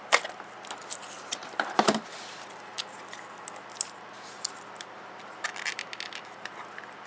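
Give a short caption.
A plastic push-pop toy tube and its plastic wrapping being handled and opened: irregular crinkles, clicks and scrapes, with a few louder knocks.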